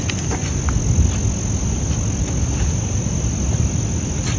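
Insects trilling steadily and high over a low rumble of wind or water noise. A few faint clicks are scattered through it, with a denser cluster of clicks near the end.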